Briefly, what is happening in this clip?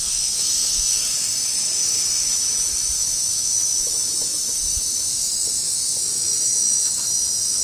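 Steady, high-pitched chorus of insects, crickets or similar, shrilling without a break.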